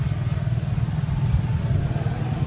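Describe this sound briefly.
Steady low rumble.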